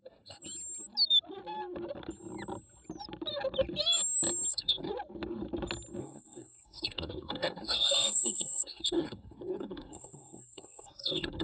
Lithuania. lake Rubikiai, a scull
recorded with contact microphones. Unnerving sound move nets of the paddle on the scull.
31 July 2011, ~16:00